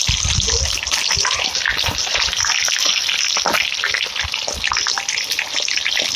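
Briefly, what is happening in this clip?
Fish deep-frying in hot oil in an iron kadai: a steady sizzle with dense, fine crackling.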